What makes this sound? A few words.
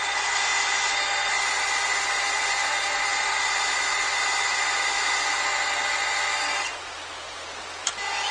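lathe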